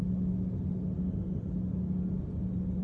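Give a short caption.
Piper Cheyenne's twin turboprop engines and propellers at takeoff power, heard from inside the cabin: a loud, steady low drone that swells and fades in a slow beat, with a rumble beneath, through the takeoff roll and climb-out.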